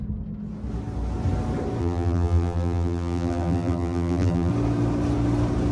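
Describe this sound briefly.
Evinrude 200 outboard motor running hard as the boat moves at speed, with the rush of water and wind.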